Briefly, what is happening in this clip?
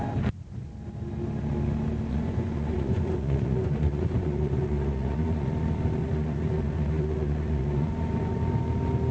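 MCW Metrobus's Cummins diesel engine pulling steadily on the road, heard on board, with a steady whine over the engine note.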